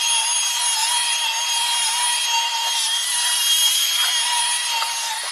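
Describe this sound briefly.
Roborock S5 robot vacuum running over carpet on its standard suction setting, in sped-up footage, so its motor sounds as a thin, high whine with a wavering tone.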